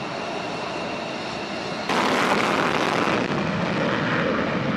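F-15 fighter's twin jet engines running at taxi with a steady high whine. About two seconds in, there is an abrupt change to a much louder, harsher rush of an F-15 taking off on full afterburner, which eases a little near the end.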